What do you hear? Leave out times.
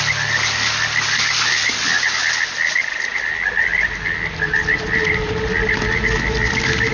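Frog chorus.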